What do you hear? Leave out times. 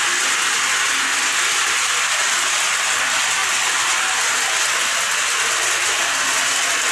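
Model Seibu 30000 series train running along its track, its wheels and motor making a steady, high-pitched rolling hiss.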